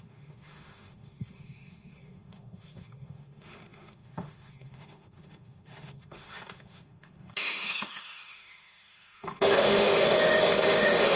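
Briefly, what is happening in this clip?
Band saw cutting a thick wooden plank along a marked curve.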